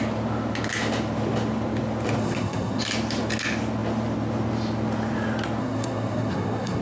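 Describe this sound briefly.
Scalpel blade shaving and scraping a small plastic tablet button piece.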